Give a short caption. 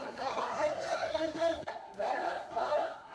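Crowd of marchers chanting Arabic protest slogans together.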